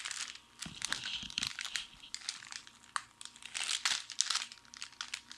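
Plastic packet of roasted seaweed sheets crinkling as it is handled and turned over, in irregular crackling bursts with sharp clicks, plus a few dull bumps between a half and one and a half seconds in.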